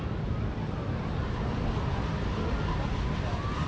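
Outdoor ambience: a steady low rumble with faint voices of people nearby.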